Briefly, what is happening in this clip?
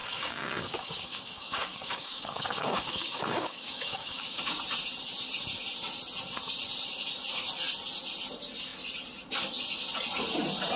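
Plastic spoon and children's training chopsticks clicking and scraping irregularly on a ceramic plate as small black beans are picked up.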